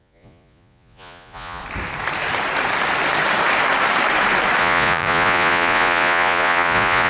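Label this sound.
applause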